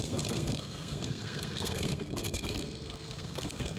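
Mountain bike rolling over a dirt trail strewn with dry leaves: a steady rumble of knobby tyres on the ground, broken by frequent quick rattles and clicks from the bike over the bumps.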